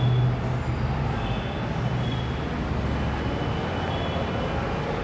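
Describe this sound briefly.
Steady low hum and rumble of background noise, with a few faint, short high squeaks.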